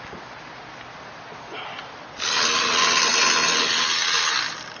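Cordless electric ratchet with a swivel socket running for about two seconds, starting a couple of seconds in, as it backs out the upper brake caliper bracket bolt.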